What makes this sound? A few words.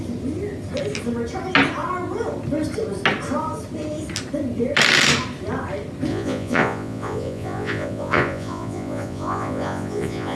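dominoes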